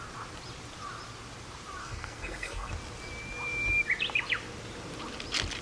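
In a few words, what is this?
bird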